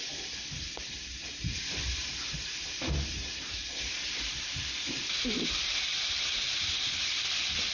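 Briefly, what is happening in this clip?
Chunks of stingray frying in butter in a hot pan: a steady sizzle.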